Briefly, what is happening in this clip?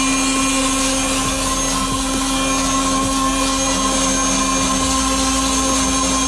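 Electric motor of a drink-dispensing machine running steadily, a continuous low hum with fainter higher tones above it.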